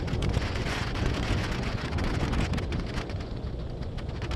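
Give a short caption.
Steady rush of wind and tyre noise from a BMW F800GS motorcycle on the move, with the engine buried underneath.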